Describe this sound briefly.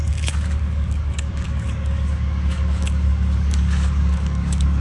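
Shell of a cooked egg being cracked and peeled off by fingers: a scattered run of small crackles and clicks over a steady low rumble.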